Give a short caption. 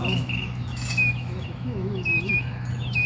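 Outdoor ambience: short, repeated high chirps over a steady low hum, with faint distant voices at times.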